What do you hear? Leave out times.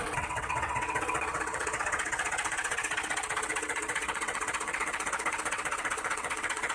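Tractor engine sound: a steady, rough running noise.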